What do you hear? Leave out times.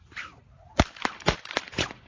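A 4.5-foot 550 paracord stock whip cracked over and over one-handed.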